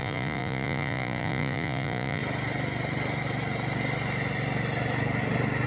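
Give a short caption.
Engine of a homemade karakat, a big-tyred amphibious ATV, running under way.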